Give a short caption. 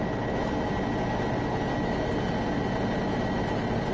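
Helicopter cabin noise in flight: a loud, steady drone of engine and rotor with a thin, high, steady whine over it.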